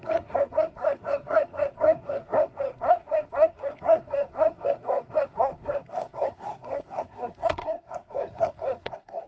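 A rope-pulled saw worked back and forth by two people through a tree trunk. It makes a fast, even run of squealing strokes, about four a second, each rising and falling in pitch. A sharp click comes about seven and a half seconds in.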